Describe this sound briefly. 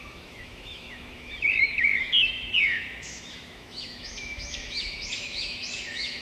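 Birds chirping and twittering in clustered bursts over a faint steady hum.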